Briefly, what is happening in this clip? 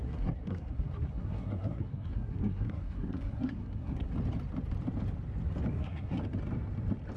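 Pickup truck driving on a gravel road: a steady engine and road rumble with frequent small clicks and knocks.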